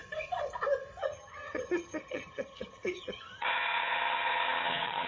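Loud steady hiss of a spray wand jetting water, with a steady hum under it, starting suddenly about three seconds in.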